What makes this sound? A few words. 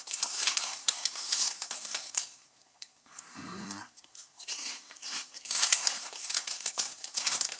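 snack bag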